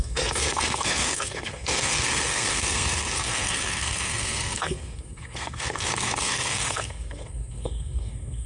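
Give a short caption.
Water spraying from a Miracle-Gro hose-end feeder on a garden hose, a steady hiss that comes in spells.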